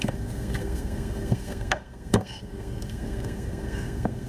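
A few light knocks of toys against a wooden dollhouse, the loudest about two and a half seconds in, over a steady low rumble with a faint hum.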